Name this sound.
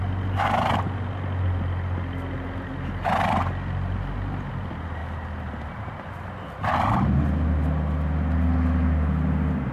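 horse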